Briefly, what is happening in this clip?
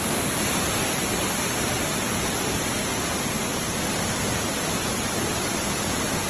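Silver Waterfall, a tall mountain waterfall, rushing heavily down over rock in a steady, dense wash of water noise.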